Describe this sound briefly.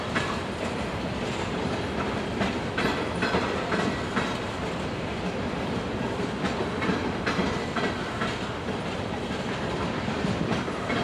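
Freight train of open-top hopper cars rolling steadily past, the wheels clicking over the rail joints again and again under a continuous rumble.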